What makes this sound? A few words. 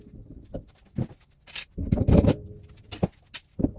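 power tool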